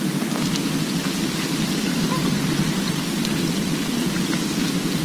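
Steady rain falling on a lake's surface: an even hiss with faint scattered ticks of drops.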